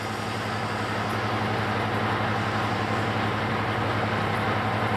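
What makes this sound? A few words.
diesel locomotive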